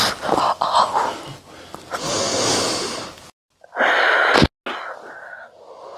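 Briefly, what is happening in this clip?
A woman breathes out hard in loud, gasping breaths while a chiropractor presses on her upper back.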